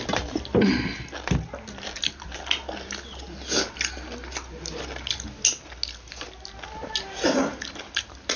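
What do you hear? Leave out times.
Eating sounds: wet chewing and lip smacking with many short clicks, and fingers mixing rice and curry on a brass plate.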